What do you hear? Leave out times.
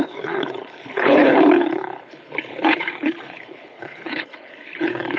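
Well-fed lions growling and groaning.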